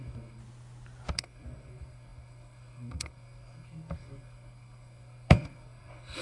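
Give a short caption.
Computer mouse clicks and keystrokes.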